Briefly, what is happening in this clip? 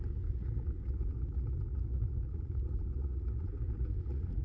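Steady low rumble of wind buffeting the microphone of a camera on a moving bicycle, with the road noise of passing cars mixed in.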